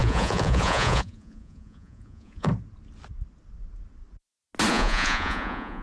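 About a second of loud rushing noise, then a couple of sharp clicks, then a sudden loud bang out of dead silence that fades away over about a second and a half.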